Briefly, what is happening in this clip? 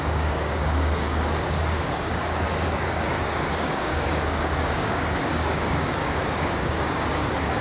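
Shallow rocky river rushing over stones: a steady hiss of running water.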